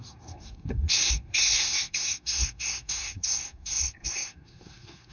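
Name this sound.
sprayer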